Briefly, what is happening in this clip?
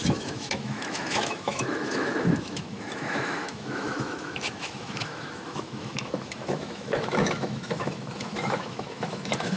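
Irregular clinks, clatters and knocks of metal and wood as the firebox of a small steam launch boiler is loaded and tended while it is lit with wood kindling.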